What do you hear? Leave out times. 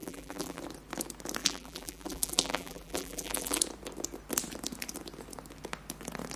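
Hands scooping and pressing into a heap of flour, giving a close, irregular crunching and rustling that starts abruptly after silence and goes on in uneven bursts.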